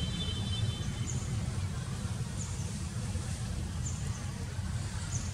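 Outdoor ambience: a steady low rumble, with a bird repeating a short, high, falling chirp about every second and a half. A brief buzzy higher tone comes near the start.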